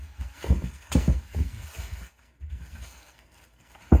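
Irregular knocks and handling noises from workshop parts being moved about, with a sharper knock near the end.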